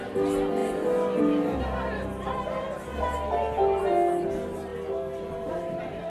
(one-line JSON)
{"title": "The Terrace, Lydham, Bishops Castle, UK - Friday market", "date": "2019-12-20 11:38:00", "description": "Friday town market just before Christmas, 2019. Carolers in the corner, and general hub-bub of people buying produce, etc.", "latitude": "52.51", "longitude": "-2.98", "altitude": "182", "timezone": "Europe/London"}